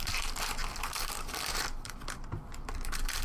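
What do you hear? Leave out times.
Foil trading-card packs being torn open and crinkled by hand, with a stack of cards flipped and handled in between.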